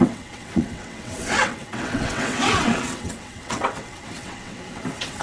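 A child's makeup kit case being handled and opened: light knocks and rustling, with a longer rasping scrape near the middle.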